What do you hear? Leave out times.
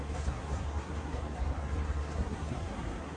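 Steady lakeside ambience: lake water lapping against the rocky shore over a constant low rumble.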